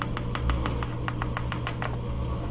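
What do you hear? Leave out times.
Plastic measuring spoon clicking against a plastic baking powder tub while a teaspoon of baking powder is scooped out.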